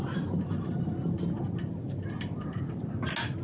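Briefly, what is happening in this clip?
Small clicks and scratches of M6 machine screws being turned in by hand and with a screwdriver, fixing a wooden cross piece to the metal center axle pole of a warping mill.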